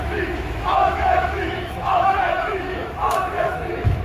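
A group of men chanting a rhythmic victory cheer, shouting together in unison about once every second and a bit.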